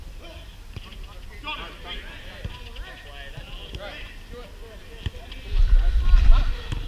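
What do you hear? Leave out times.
Five-a-side football in play: players' distant calls and shouts, with occasional knocks of the ball being kicked.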